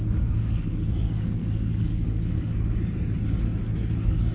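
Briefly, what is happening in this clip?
A steady low hum or rumble, like a motor running without change, under faint hiss.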